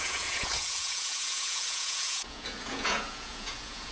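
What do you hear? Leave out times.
CNC plasma cutter torch cutting quarter-inch steel plate: a steady, loud hiss with a couple of brief dropouts.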